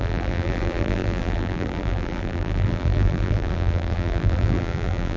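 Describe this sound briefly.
Steady low rumble of road traffic running nearby, with no warning alarm sounding.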